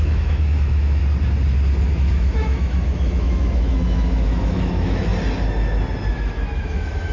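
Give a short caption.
EMD GP40-2 diesel-electric locomotive.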